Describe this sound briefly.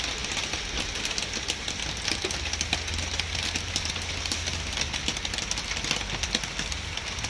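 Light rain with many individual drops ticking and pattering close by over a soft, steady hiss.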